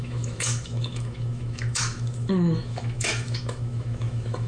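Wet mouth sounds of eating saucy oxtail meat by hand: a few sharp lip smacks and sucking clicks, with a brief falling hum of the voice about two and a half seconds in, over a steady low hum.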